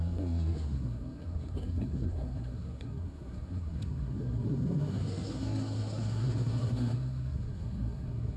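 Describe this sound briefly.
Off-road truck's engine running and revving as it drives over a rough dirt track, with its pitch rising and falling several times and scattered knocks and rattles from the body bouncing.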